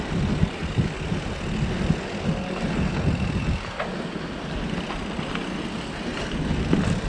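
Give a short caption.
Wind buffeting the microphone and tyres rolling over a dirt trail on a downhill ride, with uneven low surges.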